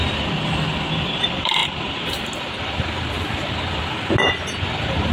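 Two sharp metallic clinks, about one and a half and four seconds in, as the removed cylinder block of a Yamaha R15 engine is handled and set down on the floor; the second rings briefly.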